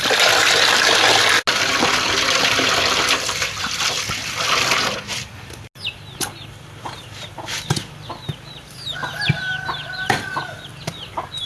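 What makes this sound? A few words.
running water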